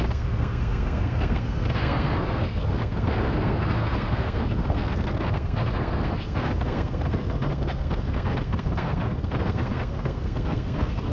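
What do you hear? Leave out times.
Motorcycle riding at road speed, about 50 to 65 km/h: the engine running steadily under wind rushing over the microphone.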